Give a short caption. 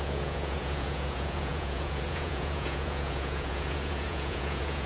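Heavy engine of the barge-unloading machinery running at a steady low drone, with a constant hiss over it and no change throughout.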